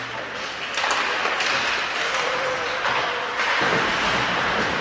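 Ice hockey play in an indoor rink: a steady hiss of skates scraping the ice with occasional knocks of sticks and puck. The noise gets louder about a second in.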